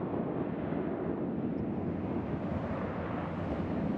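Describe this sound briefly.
Boeing 737-800's CFM56-7B turbofan engines running loud and steady as the airliner rolls along the runway.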